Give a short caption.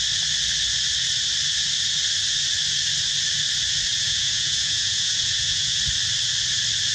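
Steady shrill insect chorus in the forest, an unbroken drone that holds the same level, with a faint low hum beneath.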